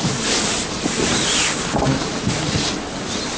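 Rustling of clothing and grass as a man crawls into a low tarp shelter, with a few soft knocks of body and gear against the ground.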